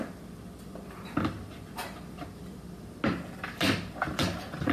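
A spoon stirring slime in a plastic bowl, knocking against the bowl several times, the knocks louder and closer together in the second half.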